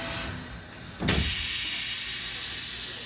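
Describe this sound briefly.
Monorail car's doors closing.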